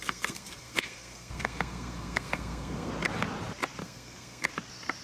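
Knife blade knocking on a wooden cutting board while mincing carrot: sharp, uneven taps about once or twice a second.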